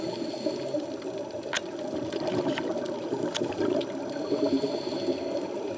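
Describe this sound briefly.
Underwater sound of scuba divers breathing through their regulators.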